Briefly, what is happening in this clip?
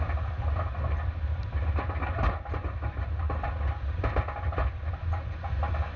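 Onboard sound of a long-travel Subaru Outback racing over a rocky dirt track: a heavy, steady low rumble with constant irregular rattling and clattering as the car pounds over rocks and ruts.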